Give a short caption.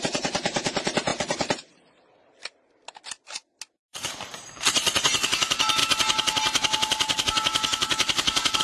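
Gunfire from several weapons in turn.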